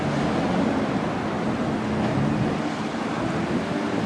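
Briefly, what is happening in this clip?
Jet ski engine running at speed through rough chop, its pitch rising and falling, over a steady rush of waves and wind on the microphone.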